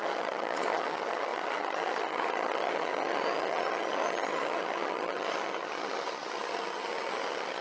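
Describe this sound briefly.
Interior sound of a MAN NG 313 articulated city bus on the move, its diesel engine and running gear a steady drone.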